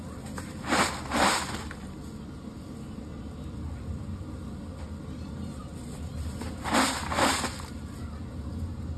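Crisp fried potato wafers rustling and crunching as a plastic-gloved hand tosses them with spice powder in a tub: two pairs of short bursts, about a second in and again about seven seconds in, over a steady low hum.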